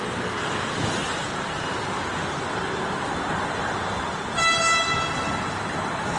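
Steady rumble of a double-decker electric tram running along its rails amid street traffic. About four seconds in, a horn gives a short double toot lasting under a second.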